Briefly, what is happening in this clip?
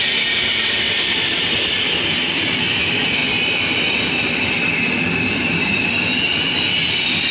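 Electric-hauled Intercity Notte passenger train approaching and running past along the platform.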